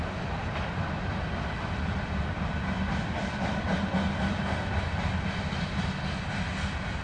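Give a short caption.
BNSF diesel freight train rolling past: a steady, loud rumble of wheels on rail, with the clickety-clack of the passing railcars.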